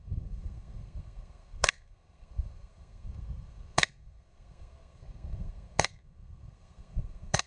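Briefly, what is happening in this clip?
BSA Scorpion Mark II .22 spring-piston air pistol being fired repeatedly at a target.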